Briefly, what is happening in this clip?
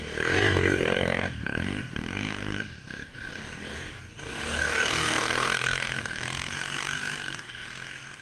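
Quad bike (ATV) engines revving hard as the quads pass close one after another on a dirt trail, with tyres scrabbling and throwing up dirt. There are three loud passes.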